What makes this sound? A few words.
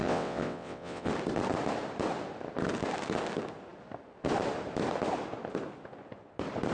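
fireworks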